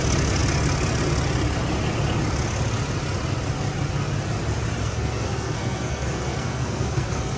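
Passenger train with LHB coaches pulling slowly into a station platform: a steady low engine hum over the rumble of the coaches rolling past, slowly getting quieter.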